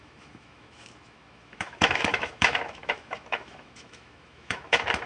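Gloved punches smacking a Ringside reflex bag on its spring stand: a rapid run of sharp hits starting about a second in, a brief pause, then another quick flurry near the end.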